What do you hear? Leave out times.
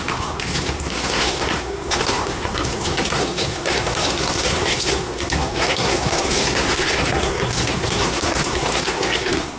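Thick lather of Dove and Caress soap slivers being squeezed and kneaded between wet hands: faint, continuous wet squishing dotted with fine crackles of foam.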